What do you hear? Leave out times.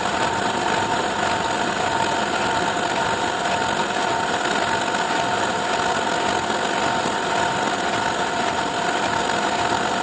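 CNC milling machine spindle running a 3 mm slot drill that is milling a pocket into a metal mould plate.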